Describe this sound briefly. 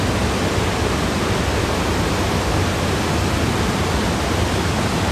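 Mountain stream rushing over bedrock in cascades.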